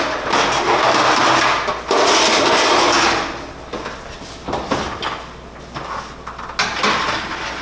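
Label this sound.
oven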